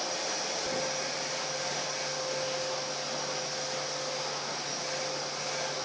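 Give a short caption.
An electric air-moving machine, such as a blower or vacuum, runs steadily with a rushing of air and a thin motor whine.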